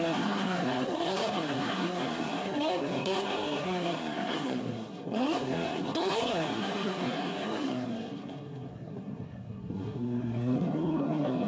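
C6 Corvette V8 revved hard in repeated sharp blips, with a few sharp cracks among them. Quieter for a moment, then revving up in one long rising pull near the end as the car pulls away.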